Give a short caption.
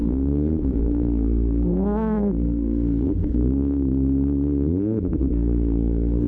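Kawasaki Ninja ZX-4RR's 400 cc inline-four through an Austin Racing muffler, running at low revs with several quick throttle blips.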